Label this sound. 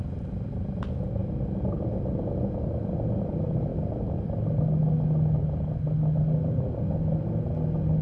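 drone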